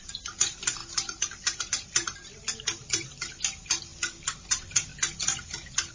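Wire whisk beating thinned curd in a small metal bowl, mixing in the spices for raita. The wires click quickly and evenly against the bowl's sides, about four times a second.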